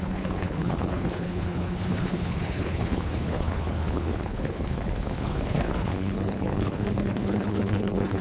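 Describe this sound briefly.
DJI Phantom 2 quadcopter's motors and propellers buzzing steadily in flight, close to the microphone, the pitch shifting slightly up and down a few times as the motors change speed.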